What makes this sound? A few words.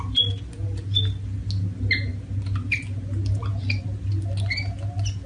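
monkey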